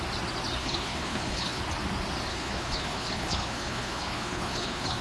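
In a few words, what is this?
outdoor ambience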